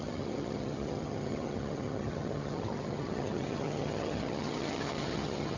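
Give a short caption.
Ocean surf breaking and washing up a sandy beach: a steady rush of foam and water.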